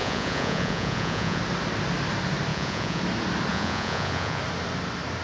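Street traffic passing close by: a truck's engine running with a low, steady hum and motorbikes going past, over a steady wash of road noise.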